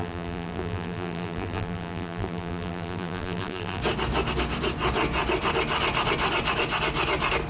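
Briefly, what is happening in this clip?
Wax crayon scribbling back and forth on paper, faint, in several stretches of quick shading strokes with short pauses between them.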